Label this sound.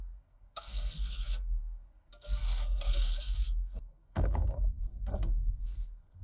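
paint scraper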